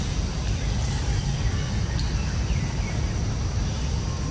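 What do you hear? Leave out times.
Forest ambience: a steady high-pitched insect drone over a low rumble.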